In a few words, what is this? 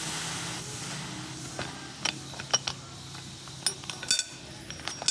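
pressure cooker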